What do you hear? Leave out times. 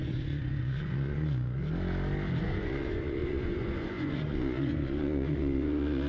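Dirt motorcycle's engine running under way, its pitch rising and falling again and again as the rider opens and closes the throttle.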